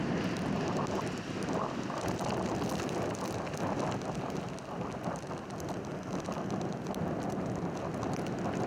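Strong gusting wind of a snowstorm buffeting the microphone, with scattered faint ticks; the gusts ease somewhat in the second half.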